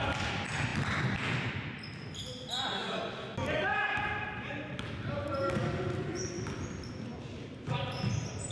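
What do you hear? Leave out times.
Live sound of an indoor basketball game in a reverberant gym: the ball bouncing on the hardwood court amid players' indistinct calls and shouts.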